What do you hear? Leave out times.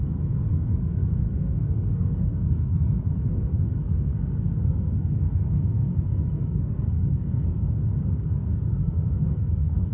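Boeing 737-800's CFM56-7B turbofan engines at takeoff thrust, heard from inside the cabin over the wing through the takeoff roll and lift-off: a loud, steady rumble with a few faint, steady whining tones above it.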